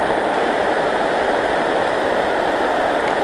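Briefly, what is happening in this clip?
Steady rush of a shallow, rocky river's current flowing past, an even, unbroken sound with no distinct events.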